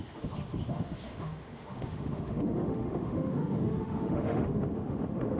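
Horse cantering on an arena's sand footing, its hoofbeats getting louder from about one and a half seconds in as it comes close.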